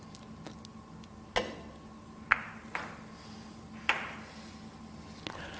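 A Russian pyramid billiard shot: the cue strikes the cue ball about one and a half seconds in, then the heavy balls hit each other in a quick run of sharp clicks, the loudest just under two and a half seconds in and two more over the next second and a half.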